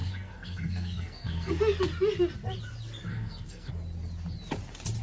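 Small birds chirping faintly, with a hen clucking briefly about two seconds in, over a low hum that comes and goes.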